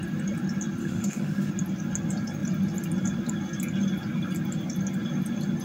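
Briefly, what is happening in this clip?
Reef aquarium's water circulation: a steady low pump hum with water trickling and dripping.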